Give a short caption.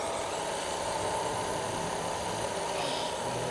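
Radio-controlled scale construction machines working: a steady mix of small electric motors and whining gear and hydraulic pumps.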